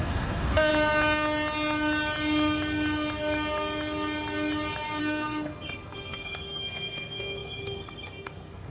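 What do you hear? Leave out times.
Vehicles and tractors driving past slowly with a low engine rumble, sounding their horns again and again.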